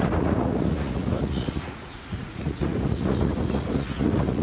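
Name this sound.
wind noise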